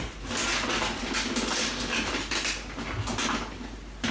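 Paper gift bags and tissue paper rustling and crinkling in short irregular bursts, as a small child rummages in a gift bag.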